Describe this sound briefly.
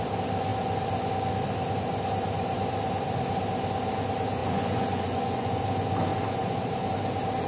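Honda PCX 160 scooter's single-cylinder eSP+ engine running steadily.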